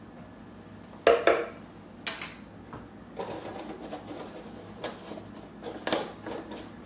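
Small kitchen clatter as ground turmeric is measured out: a measuring spoon and spice jar clinking and scraping. Two sharp clacks come about a second apart, then a run of lighter taps and scrapes.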